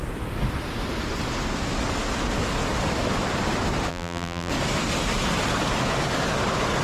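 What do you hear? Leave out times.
Steady loud rushing of water, an even hiss with no rhythm.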